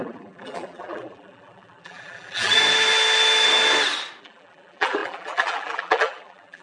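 Cordless drill running steadily for about a second and a half as it drills a hole through the aluminium wing skin into the rib beneath. Before and after it come short clicking and rattling sounds of clecos being handled and set with cleco pliers.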